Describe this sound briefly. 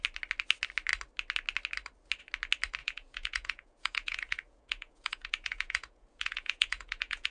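Ginkgo65 mechanical keyboard with linear switches being typed on fast and continuously, a dense run of crisp key clacks.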